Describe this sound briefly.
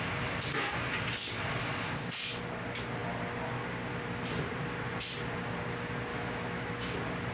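Steady running noise and hum of a Long Island Rail Road C3 bilevel coach, heard inside its small restroom.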